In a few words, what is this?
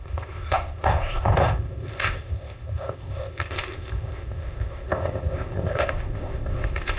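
plastic wrap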